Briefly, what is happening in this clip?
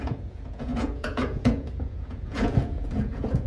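Flat screwdriver prying and scraping at the pressed sheet-metal bottom cover of a microwave oven: an irregular run of metallic clicks, knocks and scrapes as the panel edge is worked loose.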